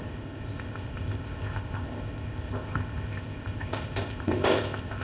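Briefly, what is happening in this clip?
A pot of soup bubbling steadily on a gas stove.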